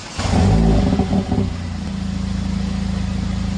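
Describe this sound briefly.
Mercedes-AMG CLA45's turbocharged four-cylinder engine, heard through its exhaust fitted with a sport resonator and a straight-piped rear section.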